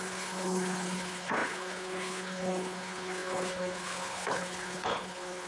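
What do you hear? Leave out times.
Hammer striking a wood chisel to cut notches in a hardwood board.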